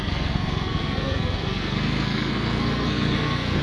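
Motorcycle engine running steadily while riding, heard from on the bike.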